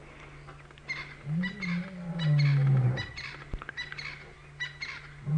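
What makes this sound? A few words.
lion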